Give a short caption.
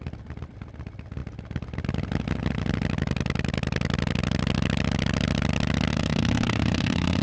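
Harley-Davidson Forty-Eight's 1200 cc V-twin through loud Vance & Hines exhausts, ticking over at idle with an uneven beat.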